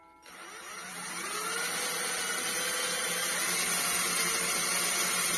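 Cordless drill spinning up with a rising whine about half a second in, then running steadily under load as a titanium-plated hex-shank tap-drill bit bores into a steel square tube.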